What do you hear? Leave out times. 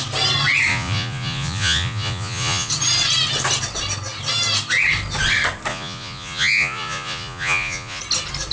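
Zebra finches calling in a colony aviary: a busy, irregular run of short, sharp calls from several birds, a few of them louder than the rest.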